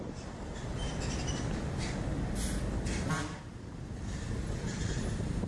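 Roadside traffic: motorbikes and other vehicles passing with a steady low rumble, and a short horn honk about three seconds in.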